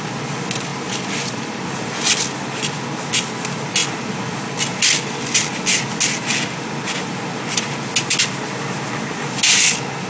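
Dry long-grain rice rustling and scattering in short, irregular bursts as a ferret digs through it in a plastic tub. The loudest bursts come about five and nine and a half seconds in.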